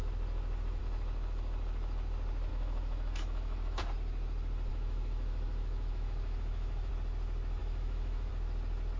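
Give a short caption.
Kenworth T270 tow truck's diesel engine running at a steady idle, heard from inside the cab as a constant low rumble.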